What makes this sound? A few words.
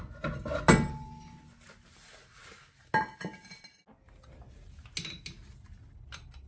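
brake rotor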